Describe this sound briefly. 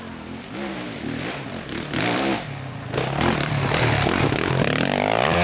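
Enduro motorcycle engine revving up and down in repeated bursts.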